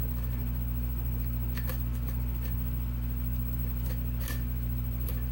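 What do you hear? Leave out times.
Scattered light metallic clicks and ticks of a hook pick and tension wrench working the pins inside a brass Yale pin-tumbler lock cylinder during single-pin picking.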